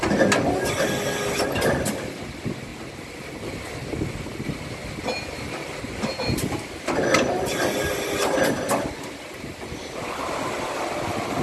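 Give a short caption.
Wintec CNC vertical machining center running.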